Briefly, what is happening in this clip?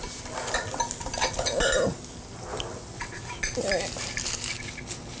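Light clinks and scrapes of kitchen utensils against pots and pans as cubed butter is put into a saucepan to melt, in scattered short bursts.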